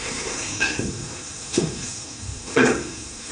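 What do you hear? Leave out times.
Irregular sharp clacks and knocks, some coming in quick clusters, from a toddler's plastic toy golf club and toys knocking about.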